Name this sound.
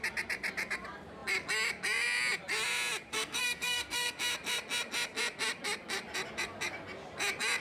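duck call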